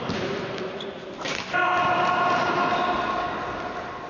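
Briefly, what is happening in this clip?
A basketball bouncing and thudding on a sports-hall floor, echoing in the large hall.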